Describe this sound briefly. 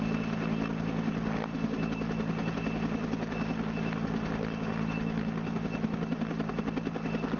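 Bell 205 (Huey) helicopter hovering overhead while lifting on a longline: a steady rotor and turbine sound with a thin high whine that comes and goes.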